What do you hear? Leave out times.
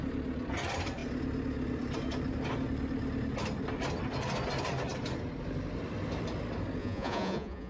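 JCB 3CX backhoe loader's four-cylinder diesel engine running under load while the front loader bucket digs into a dirt pile.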